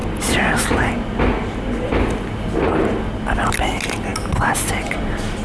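Soft whispering close to the microphone, with plastic clicks and handling noise as the plastic opener cap is pulled off the top of a Ramune marble-soda bottle. A sharp knock about four and a half seconds in is the loudest sound.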